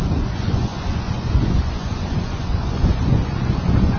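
Wind buffeting the camera's microphone: an uneven, gusting low rumble.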